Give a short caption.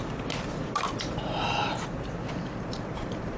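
Eating sounds: light clicks and scrapes of a wooden spoon in a plastic cup of melted shaved ice, with a few short slurps, over a steady background hiss.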